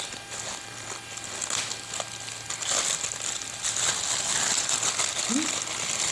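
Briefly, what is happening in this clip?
Eating sounds from a bowl of bakso.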